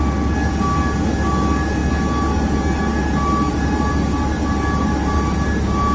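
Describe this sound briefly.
Fire truck reversing with its backup alarm beeping over and over, over a steady low engine hum.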